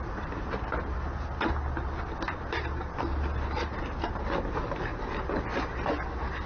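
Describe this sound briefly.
Rummaging through a scanner's box and its packed accessories: irregular rubbing and rustling with small clicks and knocks, a few of them sharper, as pieces are lifted out.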